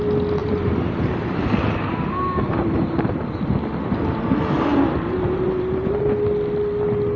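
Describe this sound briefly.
Motorcycle engine running on the move, its steady pitch stepping up and down a few times with the throttle, over a rush of wind and road noise.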